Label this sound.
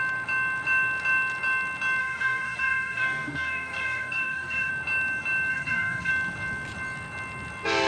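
train horn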